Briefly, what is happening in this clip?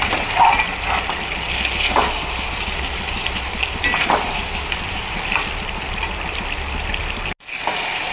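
Chicken curry sizzling in a steel pot as a spatula stirs it, with scattered clicks and scrapes of the spatula against the pot over a steady frying hiss.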